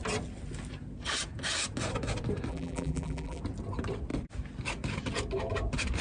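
Palette knife scraping paint on a palette and spreading it across a canvas in a series of rough strokes. The loudest strokes come right at the start and about a second in.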